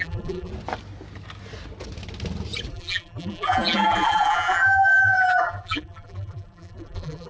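A rooster crowing once, a single call of about two seconds starting about three and a half seconds in.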